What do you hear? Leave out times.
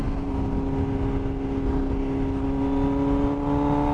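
Kawasaki Z900 inline-four motorcycle engine under way, heard from on the bike: the engine note climbs steadily under throttle and drops back sharply several times, over a low rush of wind and road noise.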